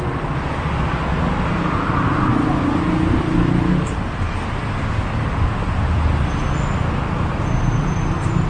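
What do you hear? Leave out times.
City street traffic: cars and other motor vehicles running past in a continuous low rumble.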